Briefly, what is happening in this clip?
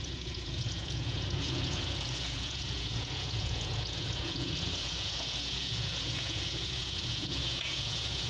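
Grated carrots frying in hot ghee in a steel kadhai: a steady sizzle, with a steel spatula scraping and clicking against the pan as the carrots are stirred.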